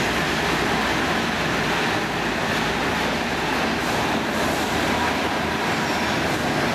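Steady running noise of a Stockholm Metro C14 car heard from inside the passenger compartment: wheels on rail and body rattle, with no motor whine because this car's traction motors are disabled.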